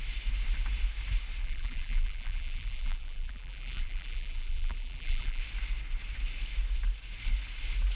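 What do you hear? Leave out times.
Specialized Enduro Elite full-suspension mountain bike descending fast on a dry dirt trail: tyres rolling over dirt and stones, with scattered clicks and knocks from the bike. Heavy wind rumble on the microphone.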